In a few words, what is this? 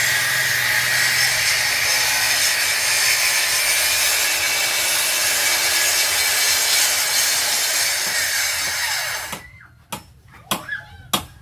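circular saw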